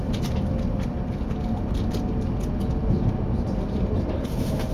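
Tohoku Shinkansen train heard from inside the passenger cabin as it pulls out of the station: a steady low rumble with scattered light clicks. A high hiss joins in near the end.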